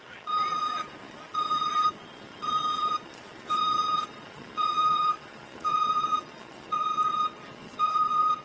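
A vehicle's reversing alarm beeping steadily: one high, even half-second beep about once a second.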